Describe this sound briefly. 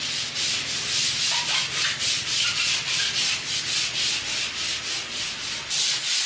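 Sanding of wooden planks.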